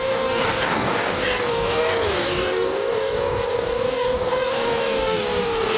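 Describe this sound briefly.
Multirotor drone's electric motors and propellers whining steadily, the pitch dipping and rising several times as the throttle changes. Gusts of wind noise on the onboard microphone come and go.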